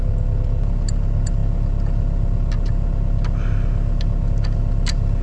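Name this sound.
excavator engine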